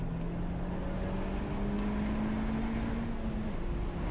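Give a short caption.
Honda Civic's engine on track at speed, heard inside the cabin.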